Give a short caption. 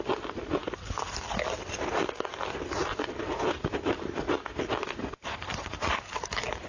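Shaved ice being bitten and chewed by the spoonful, close to a clip-on microphone: a dense run of quick, irregular crunches.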